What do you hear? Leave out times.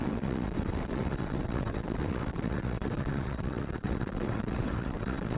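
Steady road noise of a motorcycle ride at speed: engine hum and wind rushing over the microphone.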